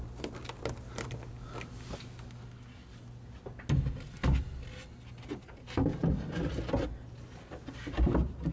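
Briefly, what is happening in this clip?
Hand-work noises: scattered light clicks and rustles of hose and wiring being handled, over a faint steady hum.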